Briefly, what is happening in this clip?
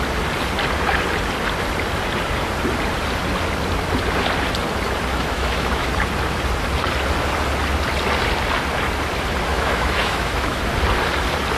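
Wind buffeting the microphone as a steady low rumble, over the wash of choppy water along the shore, with faint scattered splashes.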